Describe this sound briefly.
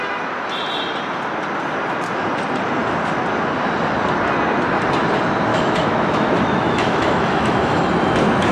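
New York City Subway R160 train pulling into the station and braking to a stop. It grows louder as it approaches, its wheels clacking over the rail joints, and its electric traction motors give a falling whine as it slows. A short brake squeal comes just before it stops.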